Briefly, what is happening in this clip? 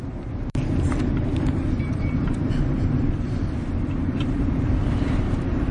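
Road noise inside a moving car's cabin.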